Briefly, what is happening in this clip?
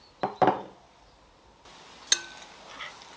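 Glass kitchenware clinking.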